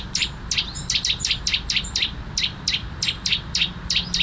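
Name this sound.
bird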